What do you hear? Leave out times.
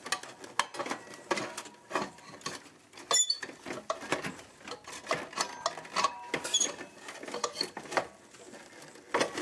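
A hard plastic CPU fan shroud being handled and fitted into a desktop PC's steel case: a run of irregular clicks, knocks and scrapes of plastic against metal.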